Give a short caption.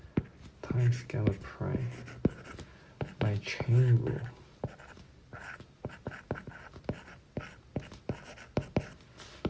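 A stylus tapping and scratching on a tablet's glass screen as handwritten equations are written, in sharp little clicks that run throughout.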